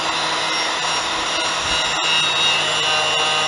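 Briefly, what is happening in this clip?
Power tool running steadily with a continuous scraping, as a rotary wire brush scrubs rust off metal suspension parts. Its motor pitch shifts now and then with the load.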